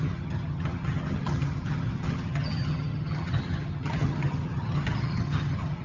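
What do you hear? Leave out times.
Basketball bouncing repeatedly on a hardwood gym floor during a dribbling and shooting drill: a string of short, irregular thuds with a steady low hum underneath.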